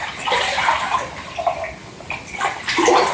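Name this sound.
bath water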